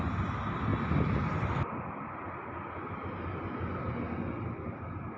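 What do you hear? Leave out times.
Road traffic: motorcycles, scooters and cars driving past on a city road.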